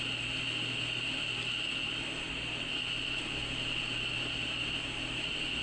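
Steady background hiss with a low hum underneath, unchanging throughout, with no distinct events.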